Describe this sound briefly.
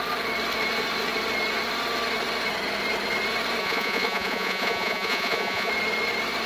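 Breville Barista Express's built-in conical burr grinder running steadily, grinding coffee beans with a constant motor whine over the grinding noise. It is running its automatic dose grind, switched on through a newly replaced grinder microswitch that is working.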